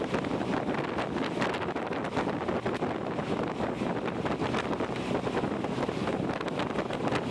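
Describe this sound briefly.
A boat motor running steadily, with wind buffeting the microphone.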